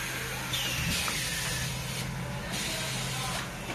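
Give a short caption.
Compression packing machine for pillows and quilts running: a steady low hum under a constant hiss.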